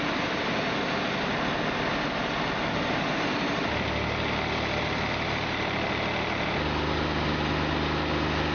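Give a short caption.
Wood-Mizer LT40 Wide portable bandsaw mill running steadily, engine and band blade going.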